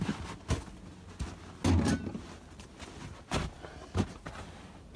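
A handful of short, sharp knocks and clunks from handling a pipe fitting at a tank's ball valve, about six in all, the loudest roughly two seconds in.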